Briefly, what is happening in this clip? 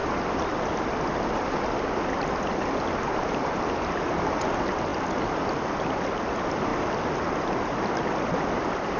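Shallow river water flowing over a rocky bed and breaking around boulders: a steady, unbroken rush of water.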